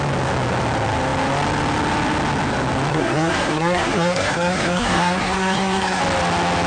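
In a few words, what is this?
snowmobile engine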